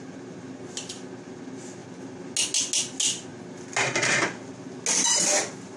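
Tongs clacking against a wok and plate as fried noodles are served: a quick run of sharp clacks about halfway through, then two longer scrapes against the wok.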